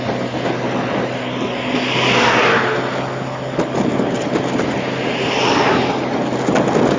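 Motor scooter riding along a highway: a steady engine hum under wind rushing over the microphone, with two louder swells, about two and five and a half seconds in, and a sharp click near the end.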